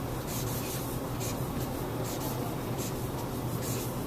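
Felt-tip marker stroking across a large sheet of paper as a word is lettered by hand, giving a series of short, separate scratchy strokes, about seven in four seconds.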